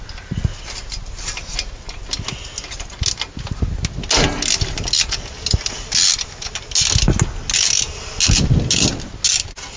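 Hand socket ratchet clicking as bolts on the side of the engine's cylinder head are undone, with louder bursts of quick ratcheting strokes from about four seconds in.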